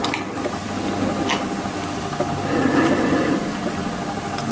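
A few sharp metallic clicks and taps from the brass lock plug and cylinder parts being slid and handled, with a cluster of clicks near the end, over a steady low hum.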